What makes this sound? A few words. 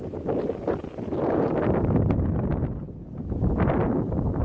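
wind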